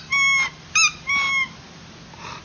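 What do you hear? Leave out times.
Young Dogue de Bordeaux (French Mastiff) whining in a run of short, high-pitched cries, some rising and falling and some held briefly, in bursts with short pauses between them: the puppy is impatient for its toy to be thrown.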